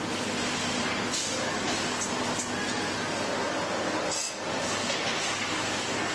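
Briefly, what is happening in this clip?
Textile slitting and cross-cutting machine for blankets and scarves running: a loud, even mechanical noise with a steady low hum and a few short hisses.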